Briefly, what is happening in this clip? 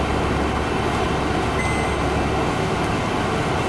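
Inside a 2002 MCI D4000 coach under way: its Detroit Diesel Series 60 engine running with steady road and tyre noise in the cabin.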